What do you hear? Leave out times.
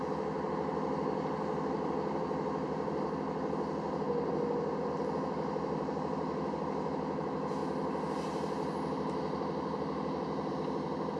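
Diesel engines of a LARC-LX amphibious cargo vehicle running steadily at a constant speed.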